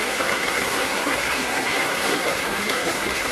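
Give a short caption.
Ducks quacking.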